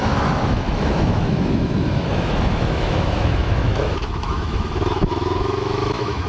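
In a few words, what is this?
motorcycle engine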